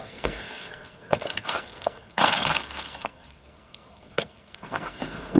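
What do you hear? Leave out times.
Kitchen clatter of dishes and cutlery, in two long spells of clinking and rattling.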